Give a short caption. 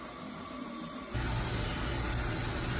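Water spraying steadily from a salon shampoo-bowl sprayer as hair is rinsed.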